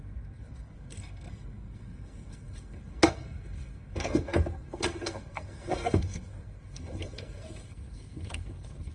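Handling noise from gloved hands working at the cables and connectors inside an opened hybrid inverter. A sharp click comes about three seconds in, then a cluster of knocks and rustles and a few scattered ticks, over a steady low hum.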